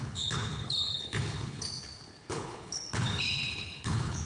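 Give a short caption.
Basketball dribbled on a hardwood gym floor.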